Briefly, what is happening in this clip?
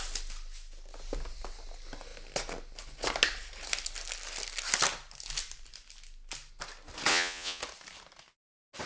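Plastic shrink wrap being torn off a sealed box of trading cards and crumpled.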